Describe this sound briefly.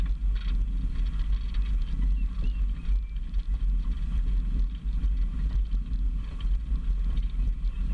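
Off-road vehicle driving slowly over a gravel track, heard through a camera on its bonnet: a loud, steady low rumble with tyres crunching on the stones.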